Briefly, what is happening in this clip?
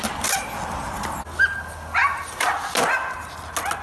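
Skateboard wheels rolling on smooth concrete, broken by a run of sharp clacks as the tail pops and the board slaps down during a flatground flip-trick attempt.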